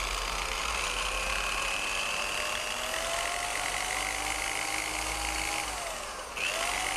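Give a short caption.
JLD electric rotary car polisher running with no load, the pad spinning freely.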